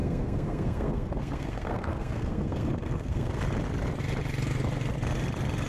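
Small motorbike engine running steadily while riding, with wind rushing over the microphone.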